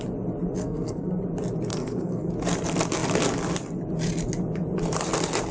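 Clear plastic snack bags crinkling and rustling as dry, crisp shrimp crackers (krupuk) are handled and slipped back into them, with small clicks and rattles. There are two louder spells of crinkling, about halfway and near the end.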